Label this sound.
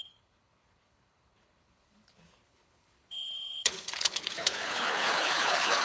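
smoke detector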